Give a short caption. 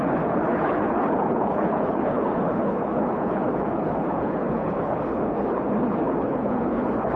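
Steady street traffic noise: city buses and cars running along a road, a continuous even rumble and hiss with no distinct events.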